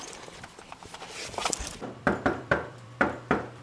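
Knocking on a door: three quick knocks, then two more, in a small room with a steady low hum. Before the knocks there are light clicks and handling noise.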